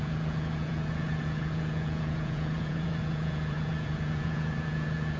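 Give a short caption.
1962 Hiller UH-12E helicopter in steady cruise flight, heard from inside the cockpit: its Lycoming VO-540 six-cylinder piston engine and rotor give a steady, unchanging drone with a strong low hum.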